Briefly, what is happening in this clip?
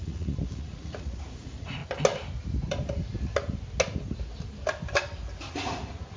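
Small screwdriver prying at the edge of a car engine ECU's metal case, giving a string of sharp, irregular metallic clicks and scrapes over low rubbing and handling noise as the case is shifted about.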